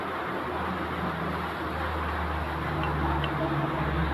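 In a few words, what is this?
rain, truck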